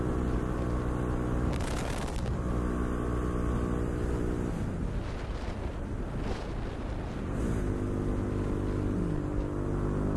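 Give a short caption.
Vehicle engine running steadily.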